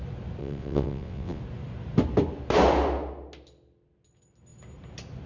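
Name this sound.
pistol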